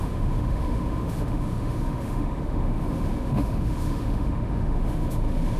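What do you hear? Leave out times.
Mini Clubman cabin sound while driving: a steady low engine and road rumble with a thin steady tone above it. Scattered clicks and knocks come through.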